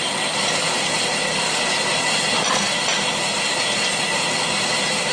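Dough counter-stacker running, its round-belt conveyor giving a steady hissing machine noise, with two sharp clicks close together near the middle.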